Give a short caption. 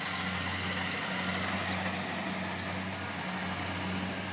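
Kubota DC-70 combine harvester's diesel engine running steadily as the machine tracks through deep paddy mud.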